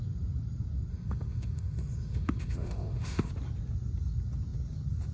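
Tennis ball being played on a hard court: two sharp pops about a second apart, the second and louder one a racket striking the ball, over a steady low rumble.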